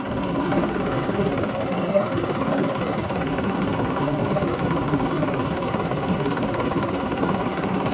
06.12.2008 20:00, soundtrack of a movie by anna barham, at the free radicals exhibition. the gallerist showed me this great movie, it was not part of the show.